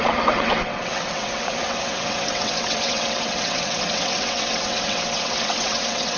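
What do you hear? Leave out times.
Miniature electric water pump running with a steady hum.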